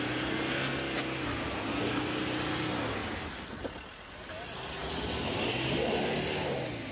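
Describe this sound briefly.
Troller 4x4 engines revving up and down repeatedly as the vehicles crawl up a steep, rutted dirt climb.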